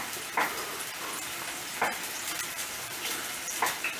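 Kitchen knife dicing tomatoes on a wooden cutting board: a handful of sharp, irregularly spaced chops. Under them, a steady sizzle of chopped green peppers frying in oil.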